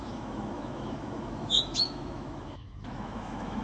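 A small bird gives two short, sharp chirps about a quarter of a second apart near the middle, over a steady low background hum. The sound briefly dips out about three seconds in.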